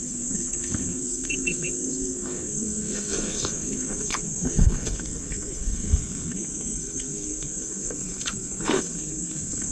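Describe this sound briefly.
Steady high-pitched drone of an insect chorus in the forest.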